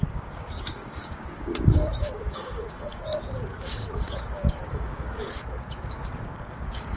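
Birds calling: about four short, high whistles that each fall in pitch, with a lower wavering call in the middle.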